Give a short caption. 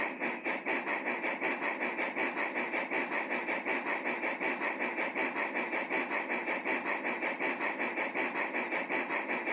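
Model railroad sound as a freight train passes a grade crossing.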